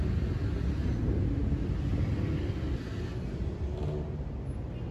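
Busy city road traffic: a steady, dense rumble of car engines and tyres.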